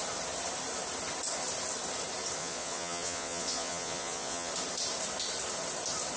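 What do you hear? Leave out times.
Shower head running: a steady hiss of water streams falling and splashing, with scattered sharper splashes and drips.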